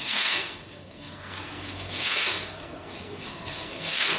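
Three short hissing bursts, each about half a second long, one roughly every two seconds.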